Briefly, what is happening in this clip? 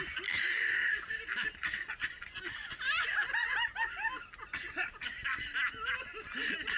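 People laughing and snickering in uneven bursts.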